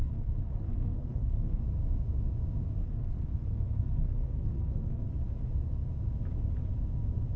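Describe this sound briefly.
Road train driving on an unsealed gravel road: a steady low rumble of engine and tyres.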